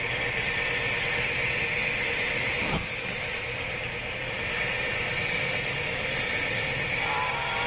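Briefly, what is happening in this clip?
Model trains rolling past on the layout track: a steady whir of wheels and locomotive motors on the rails.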